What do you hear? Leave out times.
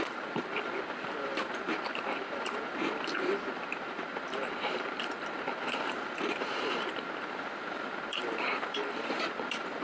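A person chewing DiGiorno pizza close to the microphone: soft, irregular mouth clicks and smacks.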